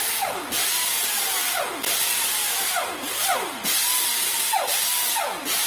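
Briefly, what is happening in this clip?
Pneumatic air grinder whining at high speed. Its pitch sweeps down sharply again and again as it bites into the welded steel seam of a replacement cab panel, with short breaks when the trigger is let off.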